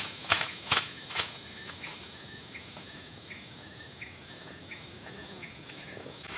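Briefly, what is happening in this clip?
Steady high-pitched drone of forest insects.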